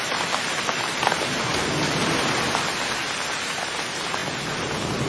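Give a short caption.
Steady rain falling, a dense hiss dotted with the ticks of individual drops striking.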